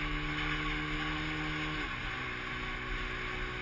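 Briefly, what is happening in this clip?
Dirt bike engine accelerating hard through the gears while towing a longboarder. Its pitch climbs and drops sharply at three upshifts over a building rush of road and wind noise.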